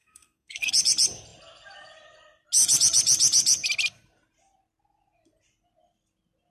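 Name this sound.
songbird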